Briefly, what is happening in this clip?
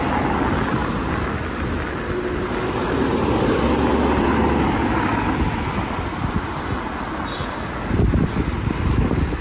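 Road traffic passing on a busy main road, with wind noise on the microphone from riding. Several vehicles swell past and fade over a steady low rumble.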